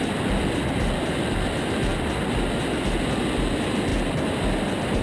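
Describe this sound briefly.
Steady, loud wind rush over a camera microphone mounted outside on the wing of an Aeroprakt A22 Foxbat light aircraft in cruise, mixed with the plane's engine and propeller running, with low buffeting thumps from the airflow.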